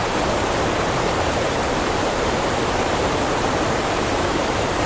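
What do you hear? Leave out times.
A steady, even rushing noise with no rise or fall: the masking sound bed of a subliminal audio track, meant to hide quietly played affirmations beneath it.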